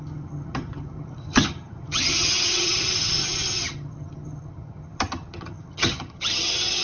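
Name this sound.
cordless drill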